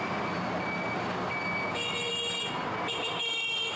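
Road traffic running past, with two vehicle horn toots, one about two seconds in and a longer one about three seconds in.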